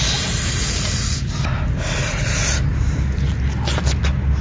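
Close-up eating of a charred roast chicken: rough rubbing and rustling noise over a low rumble, then a few sharp clicks of chewing near the end.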